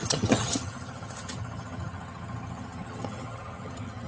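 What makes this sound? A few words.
plastic packaging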